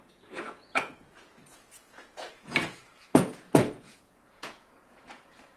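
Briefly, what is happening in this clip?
Small coil springs and metal hardware being fitted by hand to a plywood clamp with steel linkages: scattered clicks, taps and light knocks.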